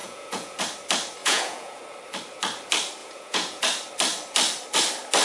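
Claw hammer driving nails into a pressure-treated 2x4 to fasten welded wire mesh down. About a dozen sharp blows in three quick runs, each with a short ring.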